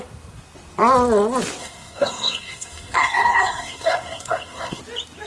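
German Shepherd whining and yipping: two long rising-and-falling cries in the first two seconds, then shorter whimpers and a held whine about three seconds in.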